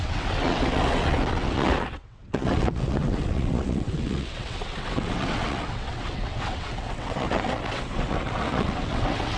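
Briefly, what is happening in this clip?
Wind rushing over a camera microphone moving quickly downhill, mixed with the hiss and scrape of snowboard edges on snow.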